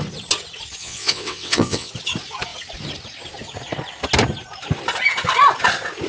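A few sharp clinks and knocks, and a chicken clucking a few times about five seconds in.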